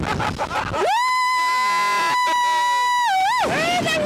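A woman screaming: one long high scream begins about a second in, held on a single pitch, then wavers down and back up before breaking off near the end. She is a rider being flung by the slingshot ride. Before it come choppy shouts over rushing air.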